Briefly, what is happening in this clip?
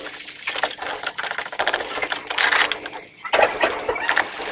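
Toothbrush scrubbing brass binocular parts in a tub of cleaning liquid.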